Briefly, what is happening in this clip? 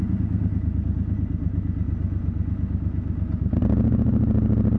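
Triumph Scrambler 1200 XC's parallel-twin engine running at low speed inside an underground car park. The engine note rises and falls a few times, with brief dips as the throttle is eased off.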